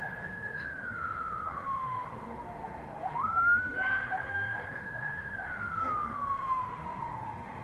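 Police car siren wailing: each cycle rises quickly, holds high, then slides slowly back down, repeating about every four and a half seconds. A brief louder sound comes about three seconds in.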